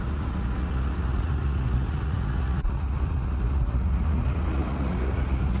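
Motorcycle on the move, heard from the rider's camera: a steady rush of engine, wind and road noise, with a slight abrupt change about three seconds in.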